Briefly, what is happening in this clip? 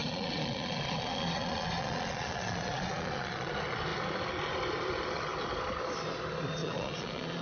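Gas engine of a large radio-control Focke-Wulf Fw 190 scale model running.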